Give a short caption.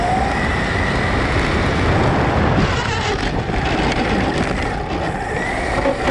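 Electric RC truck heard from a camera on its own body while driving on asphalt: the motor and gears whine, sweeping up in pitch again and again as the throttle is worked, over a steady rush of tyre and wind noise.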